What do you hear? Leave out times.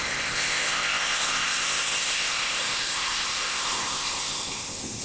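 Thin pancake batter sizzling in a hot, dry non-stick frying pan, a steady hiss that slowly dies down as the batter sets.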